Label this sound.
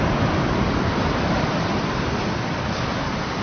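ocean waves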